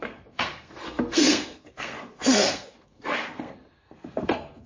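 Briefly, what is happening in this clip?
Handling noise of a 3D-printed plastic kerfmaker jig and plywood strips on a plywood table-saw sled.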